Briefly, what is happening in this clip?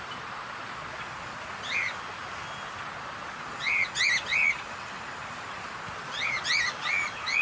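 Aviary birds calling.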